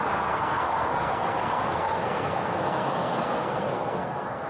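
Steady rush of fast motorway traffic, the tyre and engine noise of passing lorries and cars, easing a little near the end.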